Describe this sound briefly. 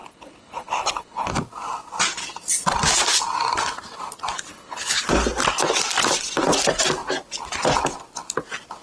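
Paper packaging being handled: printed manuals and tissue paper rustling and crinkling in irregular crisp strokes, with some sharper crackles.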